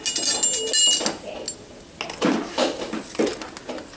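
Measuring spoons clinking together as they are picked up: a few sharp, ringing metallic clinks in the first second or so, then softer handling knocks.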